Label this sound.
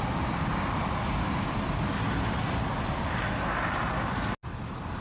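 ambient noise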